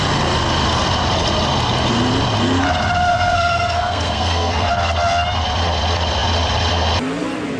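Sprint car's V8 engine at full throttle heard from the cockpit, its pitch rising and falling as it runs a dirt-track lap in traffic. About seven seconds in, it cuts off suddenly to quieter, more distant race-car engine sound.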